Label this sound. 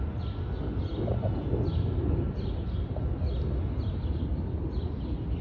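bird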